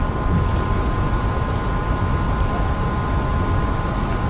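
Computer mouse clicking four times, short sharp clicks about a second apart, over a faint steady hiss with a thin steady tone.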